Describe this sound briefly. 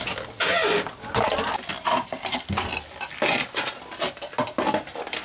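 Footsteps and scuffing of slip-on shoes on a stone step.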